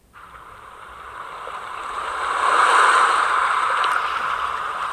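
A steady rushing, water-like noise fades in just after the start, swells over the next few seconds, then holds steady.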